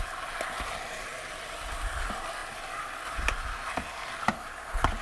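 Pork pieces sizzling steadily as they brown in the sauté mode of a Cosori 2-quart electric pressure cooker. A spatula clicks and scrapes against the inner pot several times in the second half.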